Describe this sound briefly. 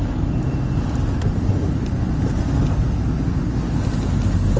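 Car cabin road noise while driving slowly: a steady low rumble of engine and tyres heard from inside the car.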